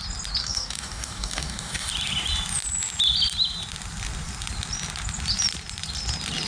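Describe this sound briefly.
Dry grass tinder bundle smouldering and catching flame, giving scattered sharp crackles and pops, as a fire lit with flint and steel takes hold. Small birds chirp repeatedly over a low steady rumble.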